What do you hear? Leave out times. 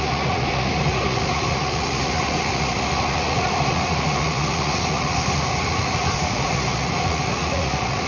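Interior running noise of a Kawasaki-CRRC Qingdao Sifang CT251 metro train at speed in a tunnel. It is a loud, steady rumble from wheels on rail, with a steady whine over it.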